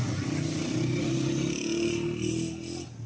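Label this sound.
auto-rickshaw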